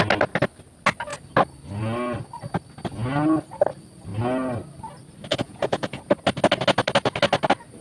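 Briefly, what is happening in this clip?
Hammer strikes on a wooden chair frame, coming singly and in quick runs.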